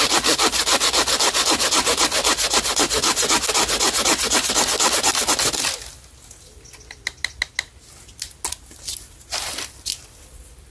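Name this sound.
hand saw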